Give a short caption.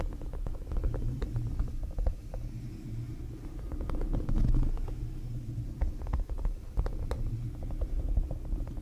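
Soft rubber spikes of a puffer ball brushed and swept over a Blue Yeti microphone's grille, close to the mic, giving a dense, uneven low rumbling rustle. Light clicks from fingernails tapping the grille are scattered through it.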